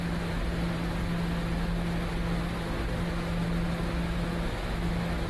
Taipei Main Station, Taiwan - Railway platforms
Railway platforms, Train traveling through, Sony PCM D50 + Soundman OKM II